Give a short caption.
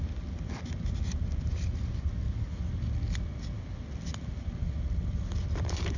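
Gloved hands handling the parts of a disassembled Detroit DD15 crankcase breather: scattered light clicks and knocks of plastic and metal parts.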